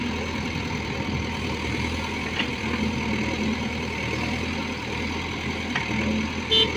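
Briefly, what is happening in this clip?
JCB 3DX backhoe loader's diesel engine running steadily as the backhoe digs and swings its bucket.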